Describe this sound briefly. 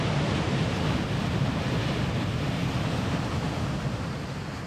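Waterfall.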